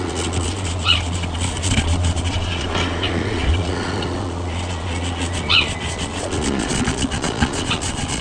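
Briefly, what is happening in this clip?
Pencil scratching in quick, light strokes on a wooden axe handle as lines are drawn on the bare wood. A bird gives four short high chirps.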